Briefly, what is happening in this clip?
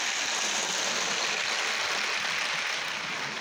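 Lego train rolling on plastic track, a steady hissing rattle of wheels and motor.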